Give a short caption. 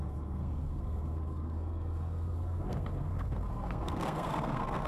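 Dashcam audio inside a car.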